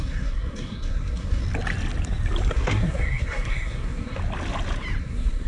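Hooked carp splashing and swirling at the surface as it is played toward the landing net, over a steady wind rumble on the microphone, with a sharp splash about two and a half seconds in.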